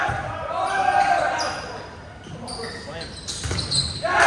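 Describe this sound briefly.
Volleyball rally in a gym: players shouting, sneakers squeaking on the hardwood floor and the ball being struck.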